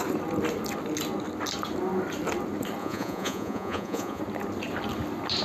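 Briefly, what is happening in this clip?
Close eating sounds of mutton biryani eaten by hand: biting meat off the bone and chewing.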